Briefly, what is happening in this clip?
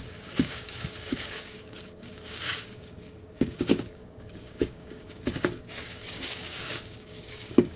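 Cardboard shoebox being handled with scattered taps and knocks.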